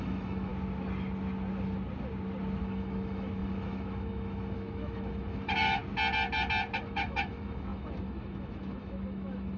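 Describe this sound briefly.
Road vehicle's engine running steadily at speed, with a low hum and a faint, slowly drifting whine.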